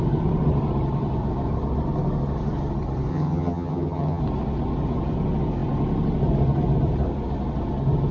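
A fishing boat's motor running steadily as the boat moves across open water, heard as a low, even rumble.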